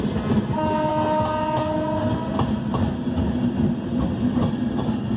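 Air-conditioned passenger coaches of an Indian Railways express rolling past at close range, their wheels clacking repeatedly over rail joints in a steady rumble. About a second in, a train horn blows one steady note for about a second and a half.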